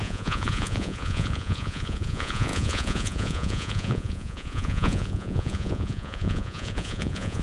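Specialized Enduro Evo mountain bike descending a dirt trail at speed: tyres rolling over dirt and roots, with frequent sharp knocks and rattles from the chain and frame, and wind buffeting the microphone.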